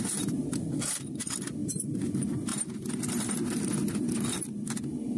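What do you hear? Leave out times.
Scrap-aluminum melting furnace's burner running with a steady low roar, while metal clinks and scrapes sharply and often over it.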